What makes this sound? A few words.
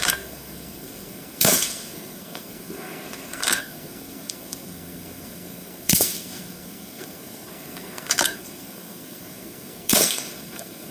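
air rifle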